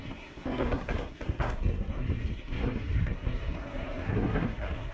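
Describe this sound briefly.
Wind buffeting the microphone as a steady low rumble.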